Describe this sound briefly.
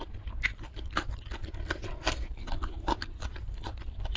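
Close-miked chewing and crunching, a dense run of small wet mouth clicks and crackles: a person eating spiced chicken feet by hand.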